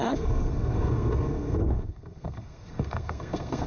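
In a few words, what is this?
wind noise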